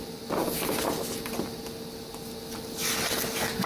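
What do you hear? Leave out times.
Paper rustling and a few light taps as a folded paper leaflet is handled, folded and laid down, over a faint steady hum.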